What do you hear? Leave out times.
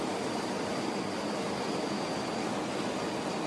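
Steady, loud machinery and air noise of a factory paint-shop hall.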